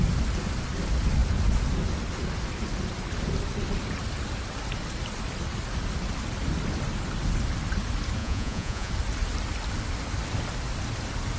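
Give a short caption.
Steady rain with rolling thunder.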